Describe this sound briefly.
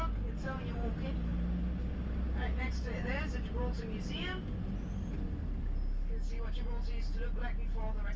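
Minibus engine running and road noise heard from inside the cabin while driving, a steady low hum that shifts in pitch a few times, under indistinct talking.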